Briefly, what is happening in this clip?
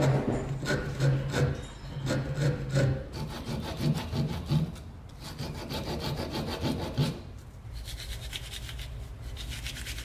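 An electric power tool running steadily with a constant hum.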